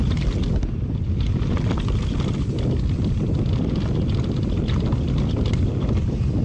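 Wind buffeting the microphone of an action camera on a mountain bike riding fast downhill, a loud steady low rumble, with tyres rolling over dry dirt and leaves and scattered clicks and rattles from the bike.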